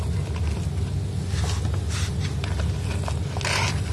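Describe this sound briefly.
A hand rummaging through cut vegetables in a plastic bowl.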